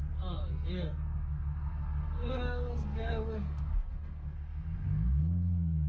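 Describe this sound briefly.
Nissan 350Z's 3.5-litre V6, heard from inside the cabin, freshly tuned. It revs up and falls back through gear changes several times.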